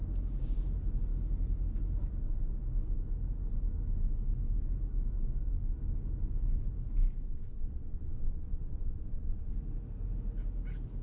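Steady low rumble inside the cabin of a Proton Iriz with a 1.6-litre petrol four-cylinder and CVT: engine and tyre noise while driving.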